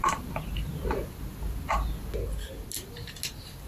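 Sharp plastic clicks and taps from handling a ring light and its stand mount, about five separate clicks spread over a few seconds.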